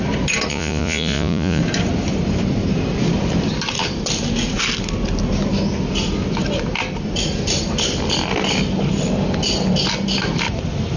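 Irregular light metallic clinks and taps of small engine parts being handled and fitted onto a small gasoline engine, over a steady low hum.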